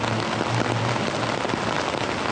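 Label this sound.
rain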